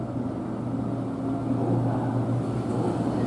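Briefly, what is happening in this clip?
Electric commuter train rolling slowly through station points.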